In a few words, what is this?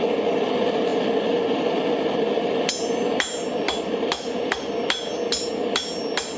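hammer on anvil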